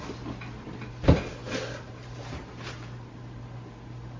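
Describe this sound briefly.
A cardboard shipping box being opened by hand.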